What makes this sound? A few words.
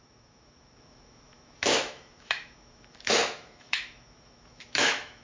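rubber band gun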